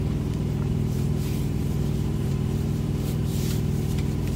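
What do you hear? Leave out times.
Vehicle engine idling, a steady low hum heard from inside the cab.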